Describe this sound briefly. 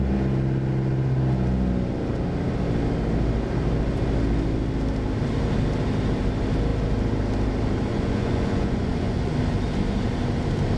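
Piper Cherokee 180's four-cylinder Lycoming engine and propeller heard from inside the cabin, droning at reduced power on a landing approach.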